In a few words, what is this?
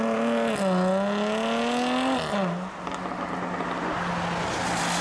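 car engine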